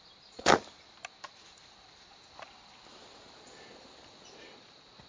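A bow shot at a whitetail doe: one sharp, loud snap of the released bowstring and arrow a little under a second in, followed by a few faint clicks and knocks.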